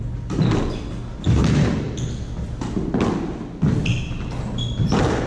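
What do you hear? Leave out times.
Squash rally.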